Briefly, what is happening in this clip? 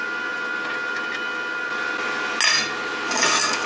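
Steel bolt and hex nuts clicking against a square steel tube as they are handled and fitted.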